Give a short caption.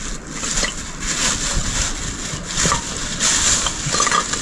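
Footsteps crunching and scraping on a path, with irregular clicks among them.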